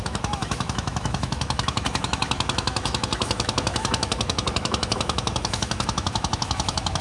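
Motor boat engine running steadily with a fast, even chugging beat over a low hum.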